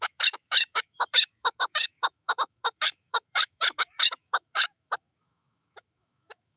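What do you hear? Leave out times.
Chukar partridge calling.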